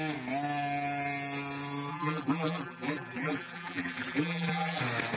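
KTM 50 Senior kids' dirt bike's small two-stroke engine revving as it is ridden. The pitch climbs and holds high for about two seconds starting half a second in, wavers down and up, then climbs and falls again near the end.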